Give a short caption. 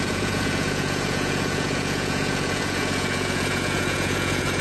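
2007 Mack AMI-370 E-Tech inline-six turbo diesel, out of the truck, running on a test stand.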